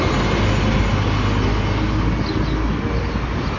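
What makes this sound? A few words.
bus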